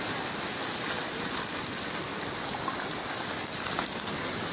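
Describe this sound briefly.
Steady hiss of water with occasional low splashes.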